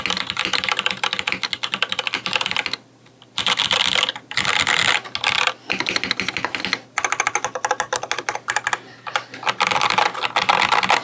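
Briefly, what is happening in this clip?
Typing on a Matrix Falcon mechanical keyboard with stock Cherry MX2A Brown tactile switches in an aluminium case, fitted with KeyKobo Miami Dawn keycaps.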